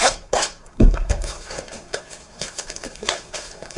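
Plastic shrink-wrap on a trading-card hobby box being slit and torn off: a run of crinkles and short scratchy strokes, with a knock about a second in as the box is handled.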